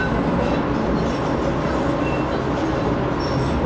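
Light rail train running, heard from inside the car: a steady rumble of wheels on the rails, with a few faint, brief high squeals as it takes a curve.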